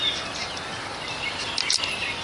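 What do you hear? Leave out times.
Small songbirds calling.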